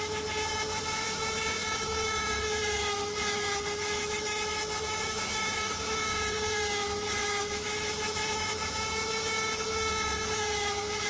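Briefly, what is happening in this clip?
CNC router spindle motor whining steadily as a small bit carves a relief pattern into a wooden panel.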